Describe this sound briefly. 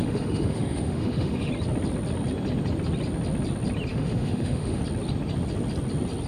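Steady low rushing outdoor noise at an even level.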